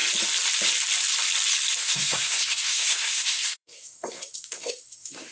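Hot oil sizzling in a kadai as tempering seeds and dals (mustard seeds, urad dal, cumin, chana dal) fry. The sizzle cuts off abruptly a little under four seconds in, leaving only faint crackles and clicks.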